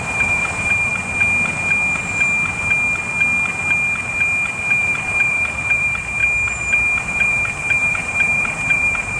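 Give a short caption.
NOAA 19 weather satellite's APT image signal, received and FM-demodulated by an RTL-SDR receiver: a steady high whistling tone over static hiss.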